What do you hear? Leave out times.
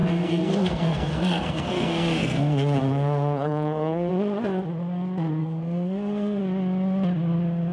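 Ford Fiesta RS WRC rally car's 1.6-litre turbocharged four-cylinder engine running hard, its note rising and dropping several times through gear changes and throttle lifts.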